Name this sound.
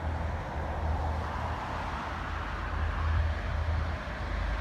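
wind noise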